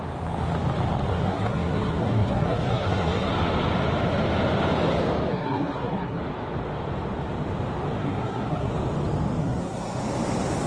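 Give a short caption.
Heavy diesel trucks with trailers driving past on a highway, one after another. Their engines drone and their tyres hiss, swelling and fading as each goes by.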